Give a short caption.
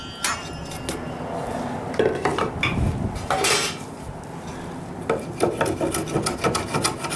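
Hand saw cutting with quick, even strokes through a hard osage orange strip, trimming it flush with an oak board.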